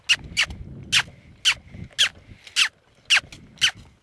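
A horse trainer smooching: a string of about nine short, sharp kissing squeaks, roughly two a second, cueing a saddled mare in a round pen to pick up speed from the trot into the lope.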